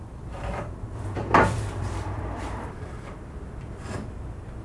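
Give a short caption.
Light knocks and taps of wooden roof battens and tools.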